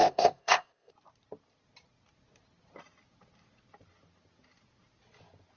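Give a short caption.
A clamp being fitted and tightened down onto a stack of tiles.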